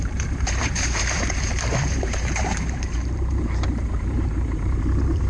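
A small boat's outboard motor idling steadily, with water lapping at the hull. From about a half to three seconds in there is a splash and a scatter of clicks and knocks as a collapsible crab pot is thrown back into the creek and its rope is paid out.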